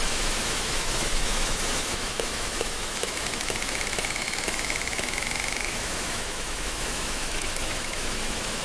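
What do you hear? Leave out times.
Hydrophone recording of southern resident killer whales (J and K pods) under a steady hiss of water noise.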